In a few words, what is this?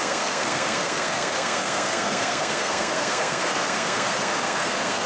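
river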